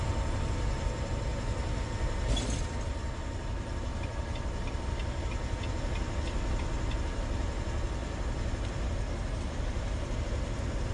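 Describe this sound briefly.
Semi-truck driving at highway speed: a steady low engine drone mixed with road noise.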